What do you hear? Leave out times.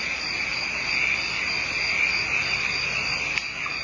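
Steady night chorus of insects with a constant high-pitched trill.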